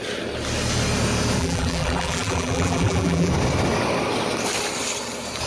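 Outdoor unit of a 1994 Bryant 661BJ two-ton heat pump running steadily in heat mode just after start-up: the low hum of its Tecumseh reciprocating compressor under the rush of the fan's air, really quiet, growing a little louder about half a second in.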